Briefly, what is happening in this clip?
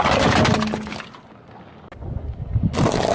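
A car tyre rolling over a plastic toy front loader.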